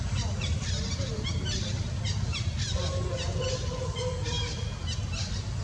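Outdoor ambience: a steady low rumble with many short, high chirps scattered throughout. About two and a half seconds in comes a drawn-out pitched call lasting about a second and a half.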